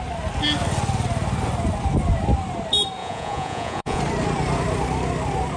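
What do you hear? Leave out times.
Police vehicle siren on a fast yelp.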